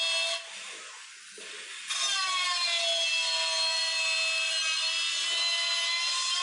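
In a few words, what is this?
tile cutter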